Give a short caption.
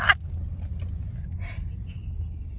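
A woman laughing in a quick string of about five bursts.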